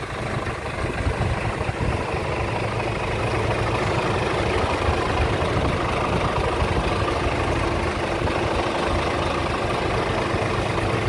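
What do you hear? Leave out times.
Scania R tractor unit's diesel engine idling steadily.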